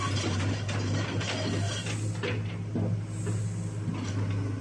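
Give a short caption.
Hitachi ZX60 mini excavator's diesel engine running with a steady low hum as the machine turns and moves.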